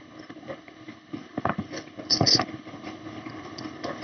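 Small knife cutting through a slice of white bread: a short crunchy cut about one and a half seconds in and a quick run of a few more about a second later, with near silence between.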